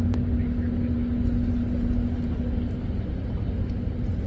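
Steady low mechanical rumble with a constant hum, like an engine or motor running, with a few faint clicks over it.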